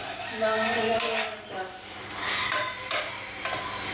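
A utensil stirring a thick mixture in a blender jar, with a few sharp clinks against the jar about one, two and a half and three seconds in.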